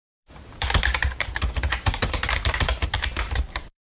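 A quiet, quick and uneven run of light clicks and taps, several a second, starting just under a second in and stopping just before the end.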